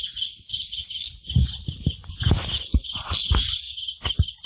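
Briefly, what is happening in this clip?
A steady, high-pitched, pulsing chorus of night insects.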